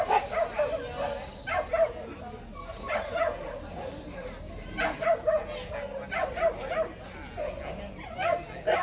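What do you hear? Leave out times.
Dogs barking and yipping in short repeated calls, with brief pauses between them.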